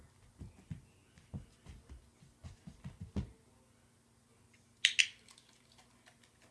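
A series of soft low thumps for the first three and a half seconds, then a dog-training clicker snapping once, a quick double click about five seconds in, marking the dog for standing on the balance pods just before its treat.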